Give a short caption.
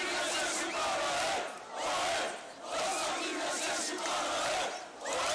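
A crowd of students chanting the slogan 'Bashkim kombëtar' ('national unification') in unison, loud and repeated over and over with short breaks between repeats.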